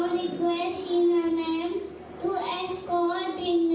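A young child singing into a microphone, his voice held on long notes at a fairly steady pitch.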